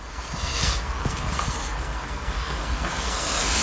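Rushing noise with a low rumble from wind and handling on the camera's microphone, growing gradually louder toward the end.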